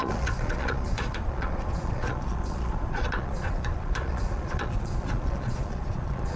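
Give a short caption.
Light, scattered metal clicks and clinks of a bolt and suspension parts being handled and fitted by hand at a car's rear strut mount, over a steady low hum.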